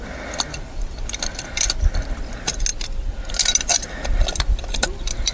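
Irregular metallic clinks and jangles of fixings and a metal wall bracket being handled and fitted, loudest in a cluster about three and a half seconds in, over a low rumble.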